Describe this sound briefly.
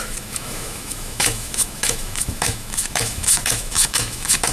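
Yu-Gi-Oh trading cards being handled and flicked through by hand.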